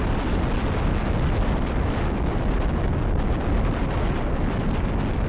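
Loud, steady wind buffeting the microphone, over the rumble of a moving vehicle.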